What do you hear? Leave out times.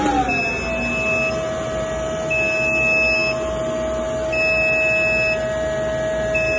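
Window-cleaning robot's suction fan whining steadily while it holds itself on the wall.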